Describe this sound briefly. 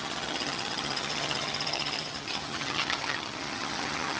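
Diesel engines of backhoe loaders running together with passing car traffic: a steady engine drone.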